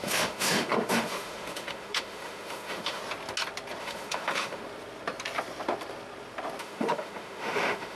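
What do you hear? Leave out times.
Irregular clinks and knocks of metal hand tools and parts being handled during engine repair work, in scattered clusters with quieter gaps between.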